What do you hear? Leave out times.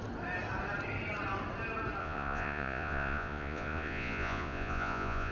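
Footsteps on wet paving over a steady hum of city street noise.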